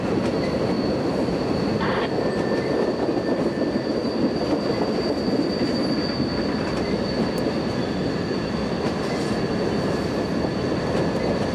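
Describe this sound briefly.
Freight train cars rolling steadily past on the rails with a continuous rumble.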